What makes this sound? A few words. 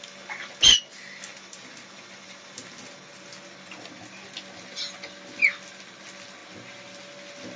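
water tap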